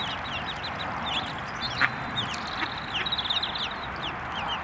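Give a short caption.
Mallard ducklings peeping.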